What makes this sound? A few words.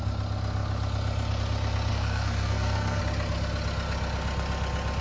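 tractor engine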